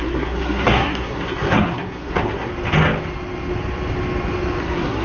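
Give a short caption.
Cat 314E excavator's diesel engine running steadily with a constant whine.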